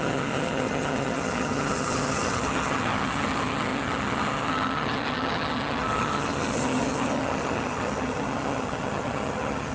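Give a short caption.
Diesel engines of rail-mounted track maintenance machines running as they move along the track.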